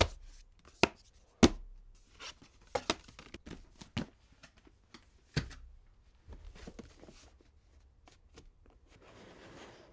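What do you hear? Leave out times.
Cardboard boxes and lids of Leica Q3 packaging being handled: rubbing and sliding, packaging rustling as accessories are lifted out, and scattered sharp taps and knocks as boxes are set down.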